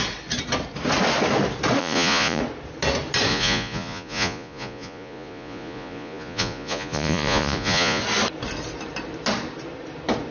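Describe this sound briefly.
A hand tool scraping and tapping on steel plates on a steel table.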